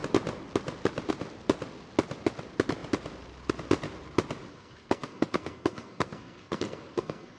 London Borough of Haringey, Greater London, UK - Fireworks, North Hill, London N6
Recorded using Roland CS10EM Binaural Mics into a Zoom H4n